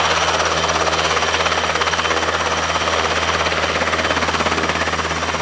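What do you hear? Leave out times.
NHIndustries NH90 twin-turboshaft helicopter running on the ground with its rotors turning: a steady low rotor drone under a continuous turbine rush and a thin high whine, holding even as it taxis.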